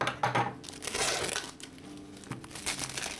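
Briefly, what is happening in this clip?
Clear plastic shrink-wrap being torn open and peeled off a phone box, crinkling in irregular bursts.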